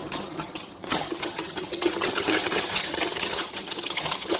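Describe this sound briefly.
Plastic cat-treat bag being handled and rummaged through: a quick, uneven run of crinkling clicks.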